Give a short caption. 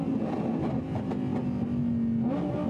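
Audi R8 V10 with a new aftermarket exhaust, heard from inside the cabin.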